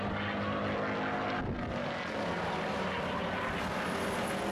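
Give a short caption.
Engines of several stock-class pickup trucks racing on an oval, revving up and down in pitch as they run through the turns and down the straights.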